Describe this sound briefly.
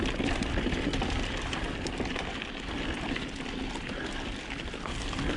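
Mountain bike rolling down a rough dirt singletrack: steady tyre noise on dirt, with frequent clicks and rattles from the bike over the rough ground.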